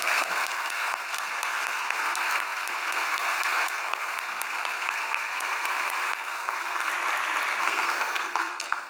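Audience applauding, with sharper, closer hand claps about three a second standing out over the crowd until about six seconds in; the applause dies away near the end.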